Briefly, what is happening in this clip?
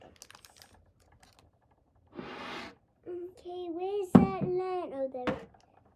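A child's wordless voice rising and falling in pitch.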